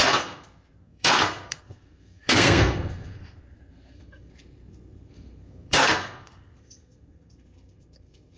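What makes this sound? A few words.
metal clang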